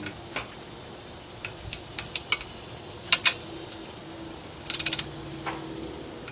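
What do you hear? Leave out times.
Ratcheting torque wrench clicking in short runs, with metal tool clinks, as the water pump housing bolts on an Evinrude 9.9 outboard's lower unit are torqued down.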